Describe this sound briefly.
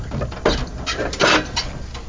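Irregular metallic knocks, clanks and scrapes of a socket wrench being fitted onto a riding mower's blade nut under the steel deck and strained against it to break the nut loose.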